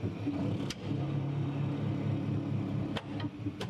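Hydraulic press pump motor running with a steady drone that deepens about a second in, with a few sharp cracks: one about a second in and two near the end. The press is crushing a titanium bolt.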